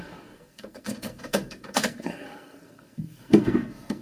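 A run of short clicks and knocks from a key in a pickup truck's ignition lock and its steering wheel being turned by hand, with a louder clunk about three and a half seconds in.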